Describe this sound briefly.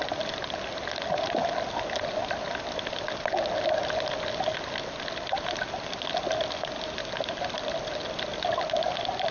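Water moving and bubbling as heard by a camera underwater, with scattered sharp clicks throughout and a couple of louder swells.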